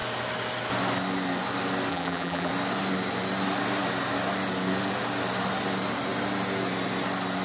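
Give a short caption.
Vacuum cleaner running with a loud, steady rushing noise and a motor hum.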